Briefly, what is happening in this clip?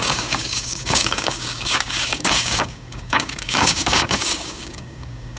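Cardboard toy box and paper packaging being handled.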